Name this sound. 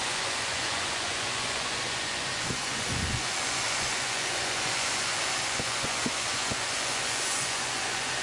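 spray gun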